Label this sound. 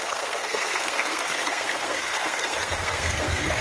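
stream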